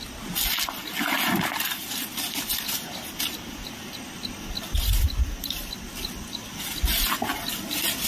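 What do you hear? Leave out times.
Hands scraping dry soil and rustling dry leaves and brush while setting a bird trap on the ground, in irregular short bursts, with scattered low thumps.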